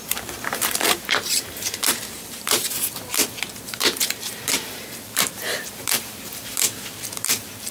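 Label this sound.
trading cards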